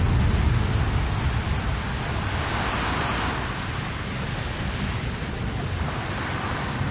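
Deep rumble of an erupting volcano's explosion dying down, with a hissing rush that swells briefly about two and a half seconds in.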